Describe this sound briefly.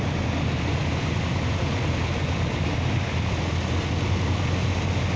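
Light aircraft's piston engine and propeller running steadily in flight, a low, even drone with a rush of air, heard from the cockpit. The cold engine has just been restarted in the air at about 30 degrees and is running smoothly.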